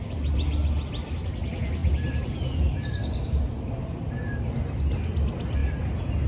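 Outdoor ambience of birds singing: two fast trills and a few short whistled notes, over a low steady rumble.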